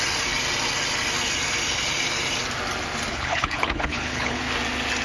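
Dog-bathing tub's recirculating bath pump running steadily, churning and gushing the water in the tub. The splashing hiss grows a little louder about halfway through.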